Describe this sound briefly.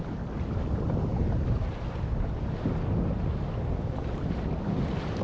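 Wind buffeting the microphone over choppy sea, a steady rush with small waves splashing against the kayak's hull.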